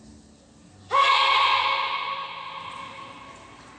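A child's loud kihap, the sharp shout given on a strike in taekwondo poomsae, starting about half a second in. It echoes around the large hall and fades over about two seconds.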